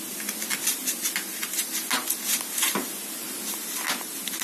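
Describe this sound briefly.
A cat's paws stepping on and brushing against glossy magazines on the floor: faint, scattered papery taps and rustles, a few sharper clicks among them.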